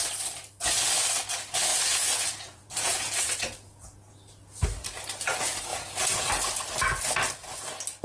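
Baking parchment being crumpled and rustled, in several bursts. Then a knock and a run of clicks, clinks and scrapes as grated-carrot-and-oat mixture is tipped and scraped out of a stainless steel bowl into a parchment-lined glass baking dish.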